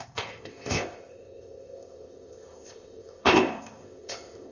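A couple of light knife taps on a wooden cutting board near the start, then about three and a half seconds in a single loud metallic clank with a short ring as a stainless steel pot of boiling potatoes is handled, its lid coming off. A faint steady tone runs underneath.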